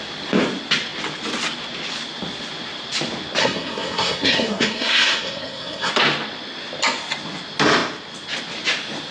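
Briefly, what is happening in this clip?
Hand-working noises: irregular clicks, taps and knocks from handling small parts and a hand tool.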